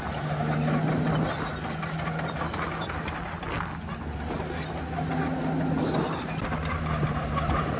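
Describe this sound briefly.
Heavy diesel engines of a bulldozer and dump trucks running under load, the engine note swelling and easing several times.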